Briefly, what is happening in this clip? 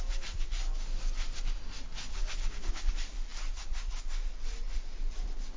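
Shaving brush lathering a bald scalp with shaving cream: a steady bristly rubbing with quick fine crackles of the lather.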